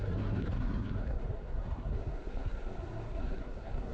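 Motorcycle riding noise: wind rushing over the microphone with the engine's low steady note, clearest for about the first second, then sinking into the wind.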